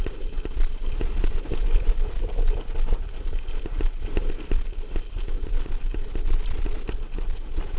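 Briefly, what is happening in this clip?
Mountain bike riding down a loose gravel track: wind buffeting the camera's microphone over a steady crunch and rattle of tyres and bike.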